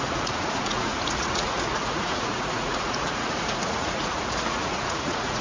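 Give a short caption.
Steady gentle rain: an even hiss with scattered sharp drop ticks.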